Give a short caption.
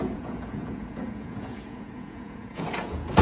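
Small clicks and rattles of a speaker mounting clamp being fitted and tightened by hand around a metal bar.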